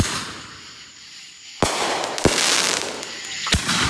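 Consumer aerial fireworks going off at night: four sharp bangs in under four seconds, the second pair about half a second apart, with a hiss of sparks between them.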